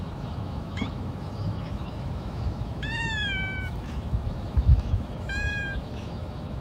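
Orange tabby cat meowing softly twice, a longer meow that falls slightly about two and a half seconds in and a shorter one near the end, with a faint short chirp about half a second in. A soft low thump comes just before the second meow.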